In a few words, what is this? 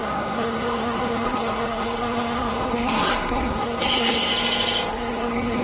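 CNC lathe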